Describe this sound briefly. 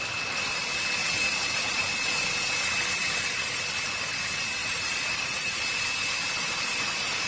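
Helicopter cabin noise: a steady engine drone with rushing air.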